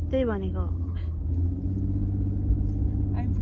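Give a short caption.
Steady low rumble of a Chevrolet's engine and tyres, heard from inside the cabin while it drives.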